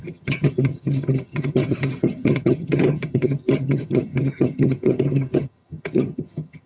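Screwdriver turning screws into the evaporator bracket inside a fridge freezer: a run of irregular clicks and scrapes of metal on metal and plastic that stops about five seconds in, followed by a few single ticks.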